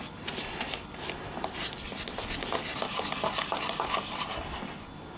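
Tint brush stirring thick bleach paste in a plastic mixing bowl: soft scraping with many quick little clicks and taps against the bowl, busiest in the middle.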